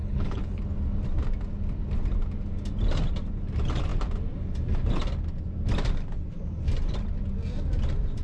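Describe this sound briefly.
Steady low rumble and hum inside the cabin of a Boeing 787 Dreamliner as it taxis, with brief sharp clicks and knocks scattered through.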